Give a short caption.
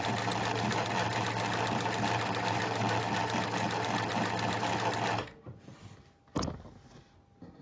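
Singer 107W102 Irish free-motion embroidery machine running steadily at constant speed, satin-stitching an eyelet over its eyelet plate.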